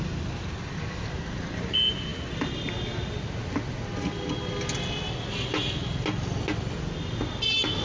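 Steady street traffic noise, with a short vehicle horn toot about one and a half seconds in and a louder one near the end. Several sharp clicks of a knife striking a foil plate on a steel counter as a block of kulfi is chopped.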